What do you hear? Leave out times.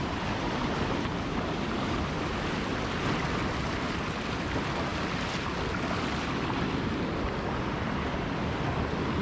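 A small stream waterfall running full with rainwater: a loud, steady rush of falling water.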